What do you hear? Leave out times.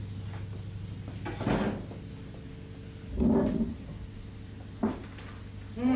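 Food sizzling steadily in a frying pan over a low steady hum, with a few sharp knocks and clatters of utensils and pans.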